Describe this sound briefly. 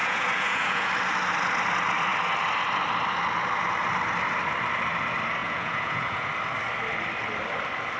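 HO scale model freight train rolling past close by: a steady rushing rumble of its wheels running on the rails as the fuselage-carrying flatcars go by, slowly fading.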